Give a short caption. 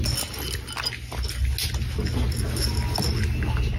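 A cat eating dry kibble treats, with irregular small crunches and clicks from the chewing, over a low steady hum.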